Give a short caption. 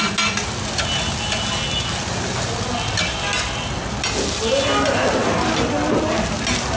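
Eggs sizzling on a large flat iron street-stall griddle, with metal spatula and scraper clicking, scraping and chopping against the iron.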